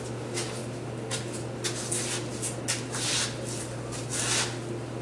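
A series of short rustling and scraping handling noises at a wood lathe, over a steady low electrical hum.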